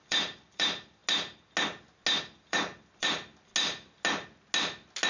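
Hammer blows on a red-hot 1084 steel knife blank, setting down the edge with a round die: steady strikes about two a second, each followed by a short metallic ring.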